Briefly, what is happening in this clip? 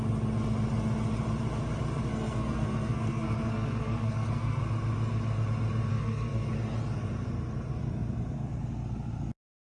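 Zero-turn riding mower and Trac Vac leaf vacuum engines running steadily while vacuuming leaves.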